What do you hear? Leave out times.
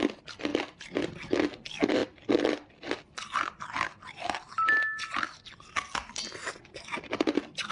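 Hard ice being bitten and chewed close to the mouth: dense, irregular crunching and cracking as pieces of a thick ice chunk break between the teeth.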